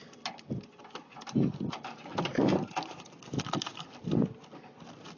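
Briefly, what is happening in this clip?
Hands dismantling a washing machine.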